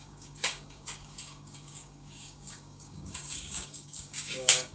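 Light clicks and handling noise from the plastic parts of a budget camera tripod being turned over in the hands, with two sharper clicks, one about half a second in and one near the end. A steady low hum runs underneath.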